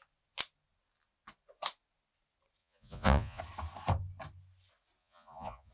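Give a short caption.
Sharp plastic clicks and taps from handling a plastic tub of washing-machine cleaner.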